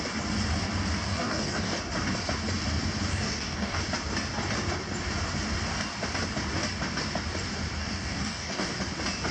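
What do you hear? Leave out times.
Freight train of covered hopper cars rolling steadily past, a continuous rumble with the wheels clicking over the rail joints.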